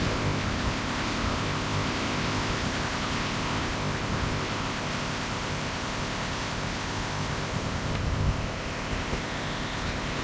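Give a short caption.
Steady rush of ocean surf breaking below sea cliffs, mixed with wind on the microphone.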